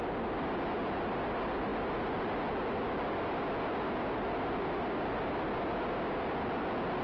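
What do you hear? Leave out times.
Loud, steady roaring wash of noise.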